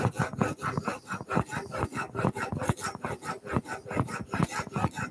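Steel chisel bevel, clamped in a Veritas honing guide, scraped back and forth over self-adhesive abrasive film on a glass plate. It makes a quick, regular rasping, one scrape per stroke. The bevel is being ground right up to the edge, and the steel is heating up from the friction.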